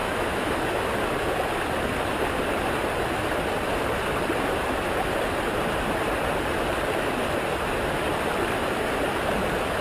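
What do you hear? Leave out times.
Shallow, stony river flowing past, a steady rush of water with no breaks.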